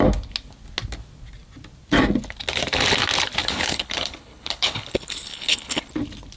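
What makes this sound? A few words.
plastic bag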